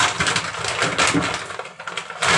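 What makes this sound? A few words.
plastic bag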